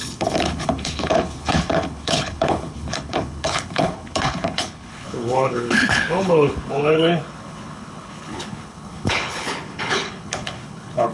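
Hand potato masher knocking against a stainless steel pot while mashing boiled potatoes, a quick run of sharp knocks at about three a second for four seconds or so.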